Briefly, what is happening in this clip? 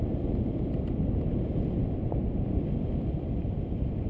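Mountain bike descending a dirt trail at speed, heard from a helmet-mounted camera: a steady low rumble of wind on the microphone and tyres rolling over dirt.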